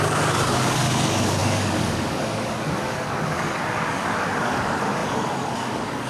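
Street traffic noise: a passing vehicle's low engine hum fades away over the first two seconds, leaving a steady wash of road noise that slowly quietens.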